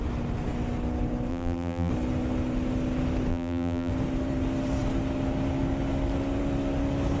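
Bajaj Pulsar NS200's single-cylinder engine pulling steadily at speed, its note rising slowly, over heavy wind rush on the microphone.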